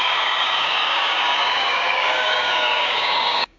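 Audience applauding, with cheering voices mixed in; the applause cuts off suddenly near the end.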